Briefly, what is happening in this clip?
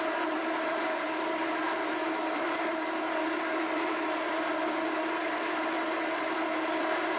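Salish-class ferry's machinery running with a loud, steady hum: a strong low tone with several higher tones stacked above it, over a hiss.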